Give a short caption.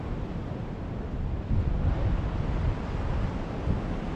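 Pacific Ocean surf washing over a rocky jetty shore, a steady rush that swells louder several times as waves break. Wind buffets the microphone with a low rumble.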